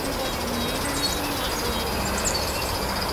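Outdoor ambience: insects trill steadily at a high pitch, with a few brief bird chirps over a low, even background hiss.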